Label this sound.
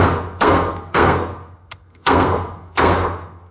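handgun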